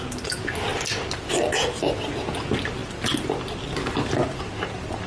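Close-miked mouth sounds of eating: wet chewing and lip smacking on sauce-coated crab meat, a string of short, irregular smacks and clicks.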